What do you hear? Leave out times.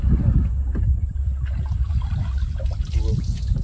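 Shallow lagoon water sloshing and trickling as a cast net is dragged slowly along the muddy bottom, over a steady low rumble.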